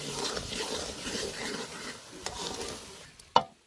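A wooden spatula stirring and scraping a thick, sizzling mixture of roasted gram flour, ghee and sugar in an aluminium pot, the mixture cooked down to a stiff paste. The stirring fades near the end and one sharp knock follows.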